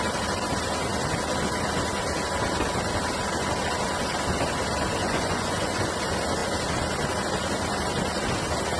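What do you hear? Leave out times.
Steady engine and air noise of an aircraft in flight, heard as an even hiss-like roar with a constant high whine running through it.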